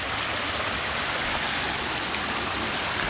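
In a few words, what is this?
stream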